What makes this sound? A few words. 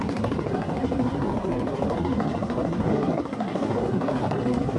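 boat engine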